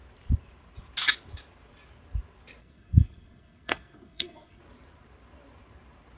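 A handful of metallic clinks and dull knocks of hand tools and metal parts being picked up and set down, with one brief scraping clink about a second in.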